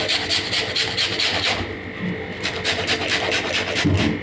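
A red onion rubbed back and forth on a flat stainless-steel hand grater, rasping strokes about five a second, strong for the first two seconds and then lighter. A soft thump about four seconds in.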